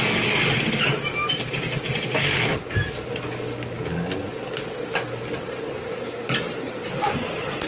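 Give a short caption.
Industrial sewing machine with its motor humming steadily, running in two short stitching bursts.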